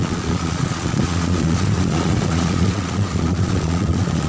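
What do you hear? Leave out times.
Strong wind buffeting the microphone, with small waves washing over the rocks at the shoreline.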